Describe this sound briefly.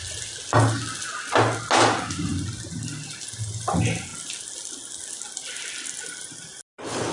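Uttapam frying on a hot tawa griddle with a steady sizzle, and a few sharp clicks and scrapes of a metal spatula against the griddle.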